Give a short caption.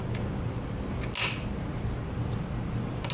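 Small clinks and taps of miniature glass and ceramic kitchen pieces being picked up and set down on a countertop.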